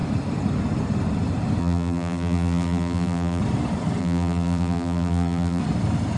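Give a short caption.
Freight train of autorack cars rolling past: a steady low rumble of wheels on rails.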